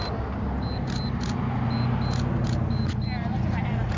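A car passing on the highway: a steady engine and tyre hum over a noisy rush, strongest through the middle.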